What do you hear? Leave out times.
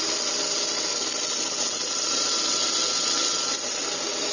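Ferrari bench drill press running steadily on its roller-chain drive: a continuous motor hum with steady tones under the whir and rattle of the chain over its sprocket clusters.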